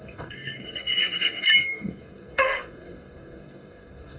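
A few light clinks of a utensil against a ceramic plate about a second in, then a soft knock as a piece of cooked fish is set down on the plate.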